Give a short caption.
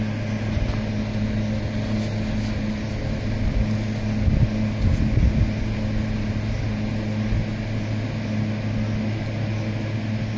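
A steady low mechanical hum from a running machine.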